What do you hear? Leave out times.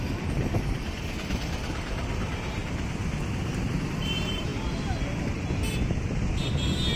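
Busy street traffic of motorbikes and auto-rickshaws.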